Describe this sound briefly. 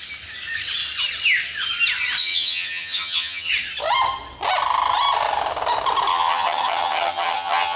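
Crunching as a meerkat chews a lettuce leaf.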